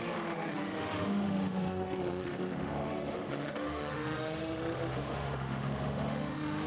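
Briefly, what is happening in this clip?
Classic racing sidecar outfits at racing speed, engines revving hard, passing close by one after another, the engine note dropping in pitch as each goes past.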